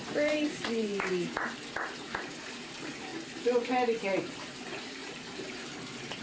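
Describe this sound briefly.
Bathtub faucet running steadily into the tub.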